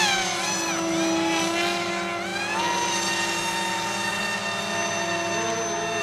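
High whine of the electric motors of radio-controlled models, several at once: one holds a steady pitch while others slide up and down as the throttle is worked.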